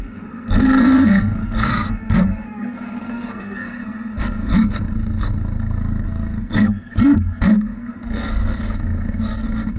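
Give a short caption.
A radio-controlled model lobster boat's motor running with a steady hum, broken by several short, louder surges and splashes.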